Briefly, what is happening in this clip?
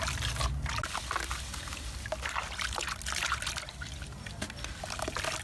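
Hands squeezing and churning thick red-dirt mud water in a plastic tub, with wet squelches, sloshing and splashes. Crumbled lumps of red dirt drop into the water.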